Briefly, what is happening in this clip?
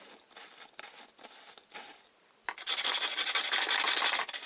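Hand hacksaw cutting through a grey plastic pipe with fast back-and-forth strokes.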